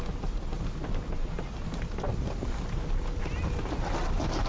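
A vehicle driving slowly over a rutted dirt track: a steady low rumble of engine and tyres, with scattered knocks and rattles from the bumps.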